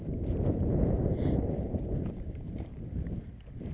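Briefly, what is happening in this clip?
Footsteps walking on wet tarmac and grit.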